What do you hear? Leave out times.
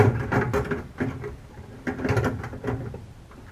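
Steel window regulator and its hardware clunking and rattling against the sheet-metal shell of a 1966 Dodge Charger door as it is worked into place by hand.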